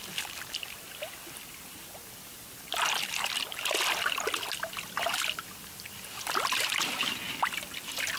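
Lake water splashing and sloshing around a wading angler and a carp sling as a large mirror carp is released from it and the dripping sling is lifted out. The splashing comes in two short bouts, about three seconds in and again around seven seconds.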